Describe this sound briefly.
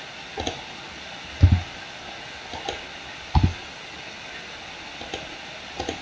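Computer mouse buttons and keyboard keys clicking at irregular intervals, about a dozen clicks, several in quick pairs, over a quiet background.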